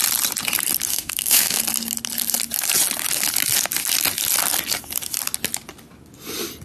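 Foil wrapper of a trading-card pack being torn open and crinkled by hand, a dense crackling that goes on for about five and a half seconds, then stops, with one short rustle near the end.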